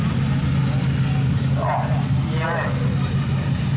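Speedway race car engine running at low, even revs, a steady low drone, as the car circles slowly on the dirt track. A public-address announcer's voice comes over it briefly about halfway through.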